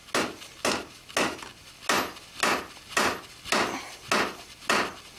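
Blacksmith's 4-pound diagonal peen hammer striking red-hot steel bar on the anvil face, about two blows a second with a short pause about one and a half seconds in. The blows are drawing out the bar into the thinner spring section of a spring butcher tool.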